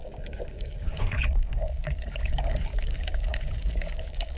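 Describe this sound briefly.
Water heard from underwater.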